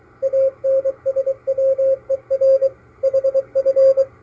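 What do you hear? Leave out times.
Morse code from the maritime coast station KPH, heard through an SDR receiver in upper sideband: one steady tone keyed on and off in dots and dashes over a faint hiss of band noise.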